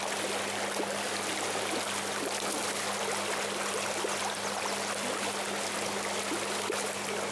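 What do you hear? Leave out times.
Shallow, fast river water rushing steadily over stones, with a few faint clicks.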